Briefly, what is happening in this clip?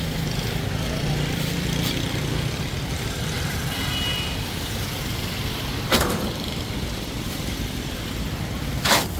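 Steady street traffic running.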